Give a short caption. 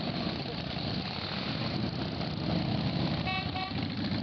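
A stream of motorcycles riding through a short rock tunnel, their engines running loudly the whole time.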